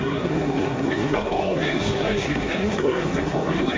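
A man's voice talking, indistinct, over a steady low hum that runs unbroken underneath.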